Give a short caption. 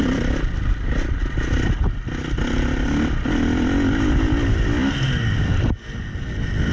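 Dirt bike engine revving up and down as it is ridden along a dirt track, its pitch rising and falling with the throttle.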